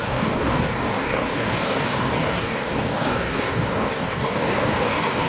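Beehive Geyser erupting: the steady rushing hiss of its water column and spray, mixed with wind on the microphone.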